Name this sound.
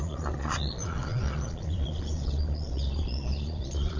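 birds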